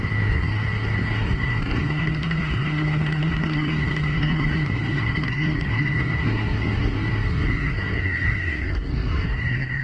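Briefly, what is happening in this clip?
Motorcycle engine running at a steady cruise.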